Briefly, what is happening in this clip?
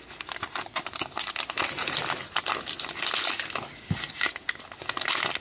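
Foil trading-card pack wrapper being torn open and crinkled by hand, in irregular crackles and rips.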